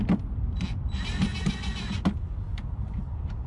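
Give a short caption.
Cordless drill/driver driving a screw into a plastic insert, cutting threads as it goes.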